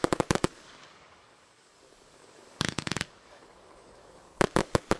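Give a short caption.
Professional fireworks display.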